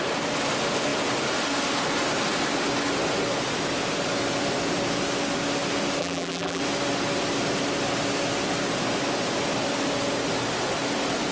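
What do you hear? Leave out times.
Steady machinery noise: a constant hum of two held tones under a loud even hiss.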